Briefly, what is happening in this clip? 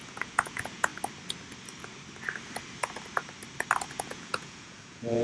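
Computer keyboard typing: a quick, irregular run of key clicks as an email address and password are entered.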